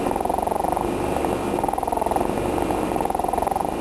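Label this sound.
cat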